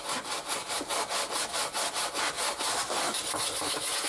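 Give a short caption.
Bristle brush scrubbing wet, rusty hand-plane parts.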